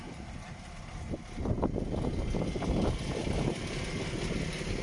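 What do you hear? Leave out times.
Diesel engine of a DAF XF 480 tractor unit idling, with uneven rumbling from wind on the microphone.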